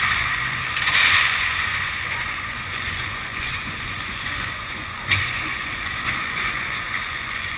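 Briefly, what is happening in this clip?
Ice hockey play heard across a rink: skate blades hissing and scraping on the ice, with sharp clacks of sticks and puck about half a dozen times.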